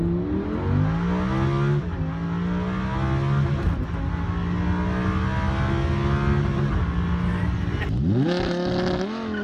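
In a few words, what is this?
car engine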